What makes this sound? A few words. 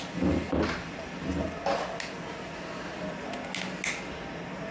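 plastic bricks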